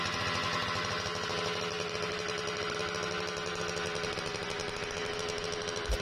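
Kawasaki Ninja 150 SS's two-stroke single-cylinder engine idling steadily with a rapid, even pulsing from the standard exhaust. One sharp knock comes near the end.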